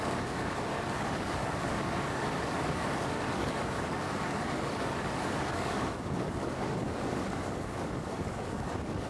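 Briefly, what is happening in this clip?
Car ferry MARY ELLEN under way: a steady drone from its diesel engines, mixed with wind on the microphone and rushing water. The mix shifts abruptly in level a few times.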